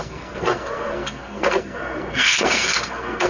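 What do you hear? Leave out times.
Hands working a ball of bread dough on a floured counter: scattered sharp taps and knocks.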